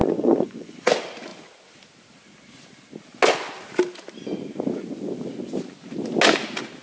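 Axe strikes splitting firewood rounds: three sharp cracks about two to three seconds apart, with a smaller knock after the second. Low rustling of footsteps and shifting wood in between.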